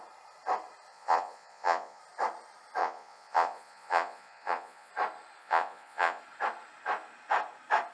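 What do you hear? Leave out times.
Sound-fitted model steam locomotive (DCC sound decoder of a model LNER W1 'Hush Hush' 10000) pulling away.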